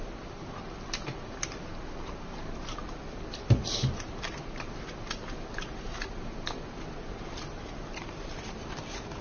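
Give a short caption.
Close mouth sounds of someone chewing and eating a corn dog: scattered small clicks and smacks.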